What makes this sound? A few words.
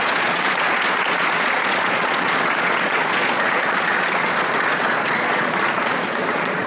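applause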